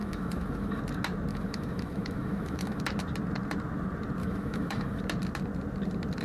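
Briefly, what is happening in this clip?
Batchbox rocket burner firing hard: the steady rush of the fire's draft, with frequent sharp crackles and pops from the wood burning down to charcoal in the firebox.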